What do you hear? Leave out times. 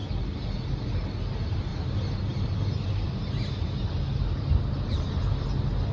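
Small birds chirping faintly and sporadically over a steady low rumble of background noise.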